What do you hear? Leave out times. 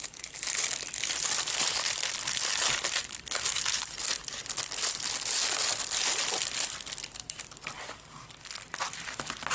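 Plastic wrapping crinkling and crackling in irregular bursts as a folded package is unwrapped and opened out by hand.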